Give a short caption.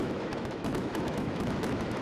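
Fireworks barrage: a dense, continuous stream of explosions, reports following each other too fast to count.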